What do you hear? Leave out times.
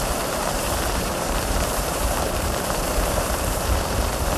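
Waterfall.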